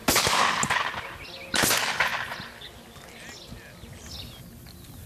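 Two shotgun shots about a second and a half apart, each trailing off with an echo, fired at a flushing cock pheasant.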